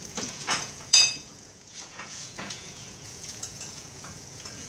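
Metal tongs clicking and clinking against the wire grill grate over a charcoal fire. The sharpest clink comes about a second in and rings briefly, over a faint steady sizzle of meat grilling.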